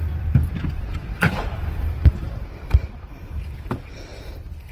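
Several sharp knocks at irregular intervals, about one every half second to a second, the loudest about one and a half seconds in, over a low rumble.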